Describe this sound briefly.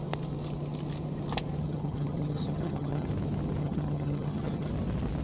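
Steady hum of an Airbus A320-family jet's engines and air systems, heard inside the cabin while the airliner taxis, with a constant low drone.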